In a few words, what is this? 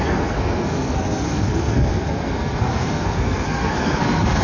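sea waves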